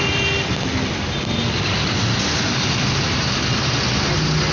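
Steady urban road traffic noise, a continuous wash of engines and tyres, with a brief pitched tone at the very start.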